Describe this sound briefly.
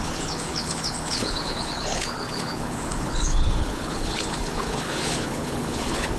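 Small birds chirping and twittering in short trills.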